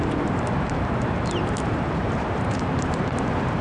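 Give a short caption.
Steady outdoor background noise, a low even rumble with faint scattered ticks above it.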